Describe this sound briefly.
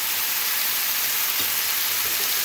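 Marinated chicken pieces sizzling in hot oil in a nonstick grill pan.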